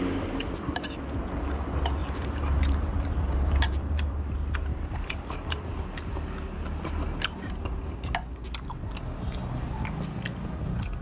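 Someone eating soup and rice with a spoon and fork: close-up chewing, with scattered sharp clinks of the cutlery against the bowl.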